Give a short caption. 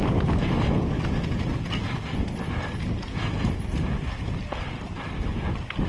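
Wind buffeting the microphone of a mountain bike's on-board camera on a fast dirt-trail descent, with knobby tyres rolling over dirt and scattered clicks and rattles from the bike.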